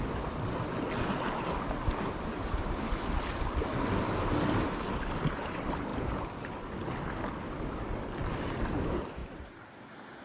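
Wind buffeting the microphone over the sound of the sea. Near the end it drops suddenly to a quieter wash of small waves on a pebble beach.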